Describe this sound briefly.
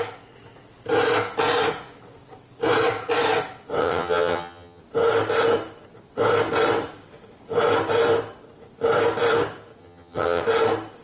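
A file rasping across the teeth of a small rip-tooth dovetail saw, one forward and one back stroke on each tooth.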